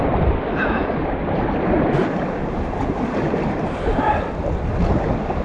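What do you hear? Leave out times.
Rushing whitewater of river rapids: a steady wash of water noise with irregular splashes.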